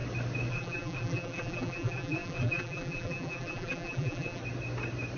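Steady low background hum with a faint, steady high-pitched whine, and a few faint clicks from the washer's Start button being pressed to cycle through its stored fault codes.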